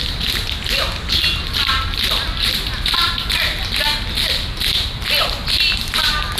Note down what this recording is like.
in the Park, Many old people gathered, Do aerobics, Beat the foot